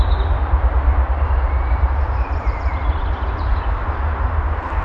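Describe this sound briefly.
Steady hum of distant road traffic.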